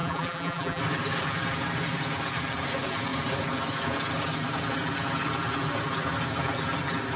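Engine idling steadily, a constant even running note with a low rumble.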